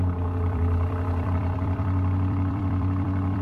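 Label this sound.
car engine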